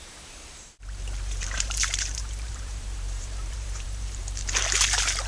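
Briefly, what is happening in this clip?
Roe deer, a doe and fawn, wading in a shallow stream.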